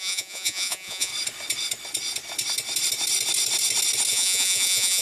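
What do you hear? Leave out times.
Stuart "James Coombes" model table engine running on compressed air, its exhaust beating in a fast, even rhythm.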